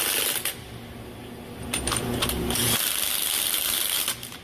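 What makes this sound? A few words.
impact wrench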